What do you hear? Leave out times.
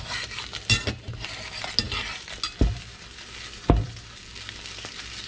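Fried eggs sizzling in a hot cast iron skillet.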